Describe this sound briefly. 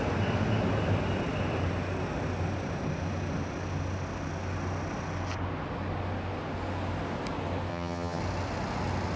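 Steady city road traffic.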